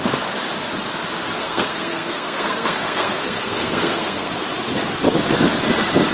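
Steady rush of water from a sailing catamaran's wake and breaking seas in a strong wind of about 35 knots. Gusts start buffeting the phone's microphone again near the end.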